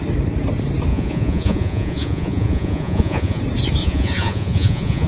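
A steady low engine rumble, with a few short faint chirps above it.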